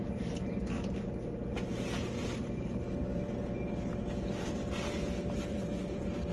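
A steady low mechanical drone, with a faint steady tone in it, from running equipment. Over it come a few faint light knocks and rustles as hands work at a metal test box and handle a cloth rag.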